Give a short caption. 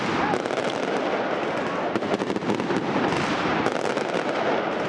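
Professional aerial fireworks barrage: a dense, unbroken rattle of bangs and crackling bursts.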